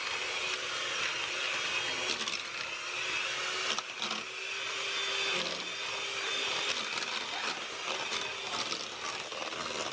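Electric mixer running steadily as it whips a bowl of cooked potatoes into mashed potatoes, its motor hum dipping briefly in pitch now and then.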